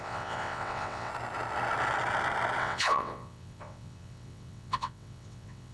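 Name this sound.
torch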